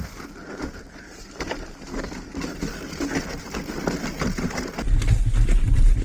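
Mountain bike rolling down a rocky trail of loose stone slabs, the tyres and frame rattling with irregular knocks and clatters over the stones. About four and a half seconds in, a loud low rumble comes in and becomes the loudest sound.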